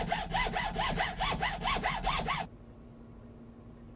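Hacksaw cutting through a plastic IDE hard-drive ribbon connector held in a bench vise, in fast back-and-forth strokes of about five a second, each stroke rising and falling in pitch. The sawing stops abruptly about two and a half seconds in, leaving faint room tone.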